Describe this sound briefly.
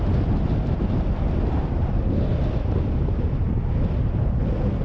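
Wind rumbling on the microphone of a camera on a moving car, steady and loud, with the car's road noise under it.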